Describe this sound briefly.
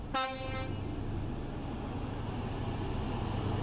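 Great Western Railway HST (Class 43 diesel power cars with Mark 3 coaches) passing through a station at speed.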